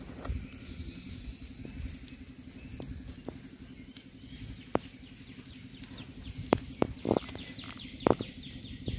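Hands working thick wet masala paste into a whole raw chicken: soft squishing and handling noise with several sharp sticky smacks, loudest in the second half. A steady low hum and repeated high chirping sit behind it.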